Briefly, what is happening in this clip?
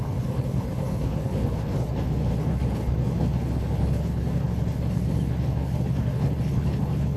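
Engine and road noise heard from inside a moving vehicle's cab.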